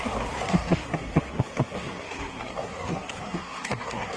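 River water rushing and lapping around a kayak, with wind on the microphone. About a second in, a quick run of six sharp knocks, about five a second.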